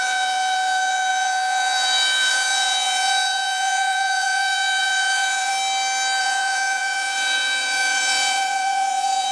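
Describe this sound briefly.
Federal Signal 2001-SRN rotating electromechanical outdoor warning siren sounding the steady "alert" tone used for a tornado watch test.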